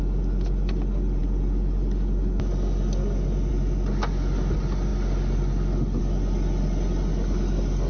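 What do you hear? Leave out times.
Toyota Land Cruiser's engine heard from inside the cab, running steadily.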